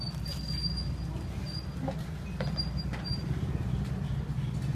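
Street ambience dominated by a steady low engine rumble of nearby motor traffic, with a few short high-pitched chirps in the first few seconds and faint clicks.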